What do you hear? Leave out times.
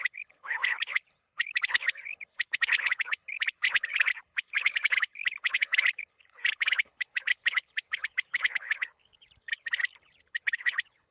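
Quail calls played as a hunting lure: loud, repeated bursts of rapid, stuttering notes with short gaps between them.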